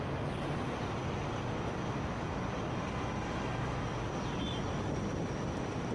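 Freight train rolling past, its wagons' wheels on the rails making a steady noise, with a few faint knocks near the end.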